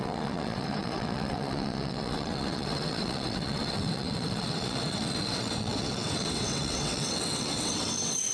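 E5 series Shinkansen pulling into the platform, a steady rushing run-in noise. From about halfway through, high brake and wheel squeal rises over it as the train slows to a stop.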